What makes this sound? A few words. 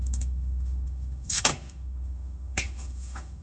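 duct tape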